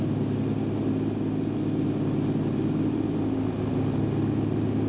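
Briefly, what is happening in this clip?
Lockheed L-1049H Super Constellation's Wright R-3350 radial engines and propellers in cruise, heard from inside the cabin as a loud, steady, deep drone.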